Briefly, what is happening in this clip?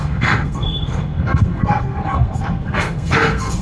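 Rottweiler barking repeatedly at a pigeon perched out of its reach, in short uneven runs of barks.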